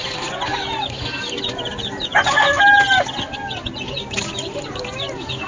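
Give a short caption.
Chickens clucking faintly.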